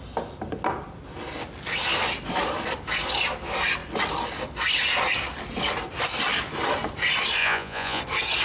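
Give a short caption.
Japanese waki-ganna (grooving plane) shaving the side wall of a groove cut by a plow plane.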